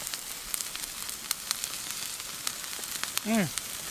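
Campfire crackling: sharp irregular pops over a steady hiss. About three seconds in, a short human vocal sound falls in pitch.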